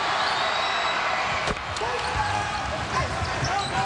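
Arena crowd noise, with a basketball bouncing on the hardwood court. There is a sharp knock just under two seconds in.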